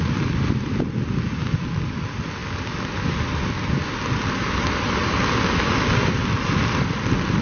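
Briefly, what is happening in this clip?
Steady rain-and-wind noise over the low rumble of a Boeing 767-300ER's jet engines as it lands.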